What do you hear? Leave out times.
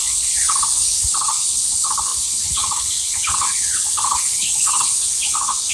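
Forest ambience: a steady high-pitched drone of crickets and other insects.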